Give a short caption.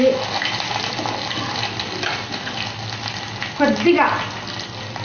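Garlic cloves and seeds frying in hot oil in a small steel pot for a tempering, a steady sizzle.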